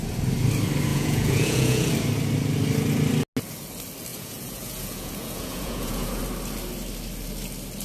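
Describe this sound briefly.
Salmon fillets sizzling on a grill over charcoal: a steady hiss.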